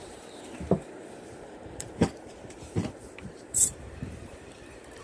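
Irregular sharp knocks and thumps, roughly one every second, with two brief high hissing bursts, over steady wind and water noise: handling noise from a spinning rod and reel being worked from a small boat.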